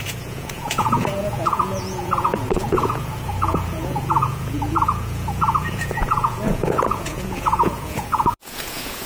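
A bird calling in a steady series of short notes, about two a second, over twigs snapping and leaves rustling as someone pushes through the branches of a lemon bush.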